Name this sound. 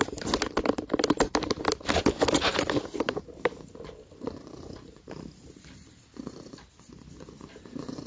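cat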